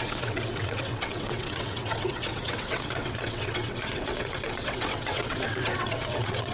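Hand wire whisk beating a thick egg-yolk, sugar and cornstarch mixture in a bowl: fast, even clicking and scraping of the tines against the bowl.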